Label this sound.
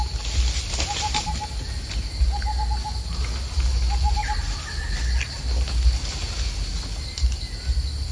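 birds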